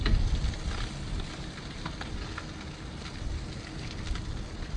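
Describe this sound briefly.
Fish fillets sizzling in hot olive oil in a cast-iron skillet, a steady frying hiss.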